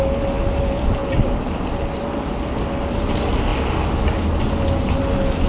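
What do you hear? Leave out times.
Wind buffeting the microphone of a camera on a mountain bike riding along a wet paved path, with tyre noise and a steady hum underneath and a few faint ticks.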